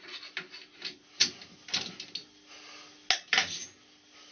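Metal clicks and knocks as a chuck key works the jaws of a lathe chuck and the threaded workpiece is taken out. The loudest is a sharp clack about three seconds in, followed by a brief rattle.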